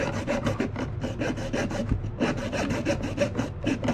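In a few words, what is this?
hacksaw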